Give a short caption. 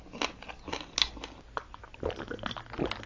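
Close-miked eating: a man chewing and biting into pieces of chicken curry eaten by hand, a dense run of irregular wet clicks, smacks and crunches.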